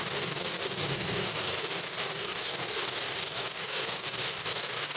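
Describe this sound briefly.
Torrential wind-driven rain pouring down in a steady, loud hiss.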